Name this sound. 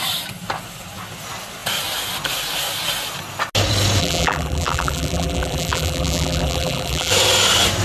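disc sander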